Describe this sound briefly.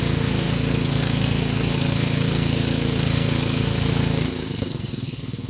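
Pressure washer running, its engine steady under the hiss of the water spray rinsing siding.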